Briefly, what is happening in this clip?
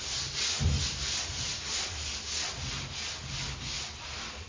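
Hand sanding of hardened filler on a rudder plug with a longboard sanding board: rhythmic back-and-forth rasping strokes.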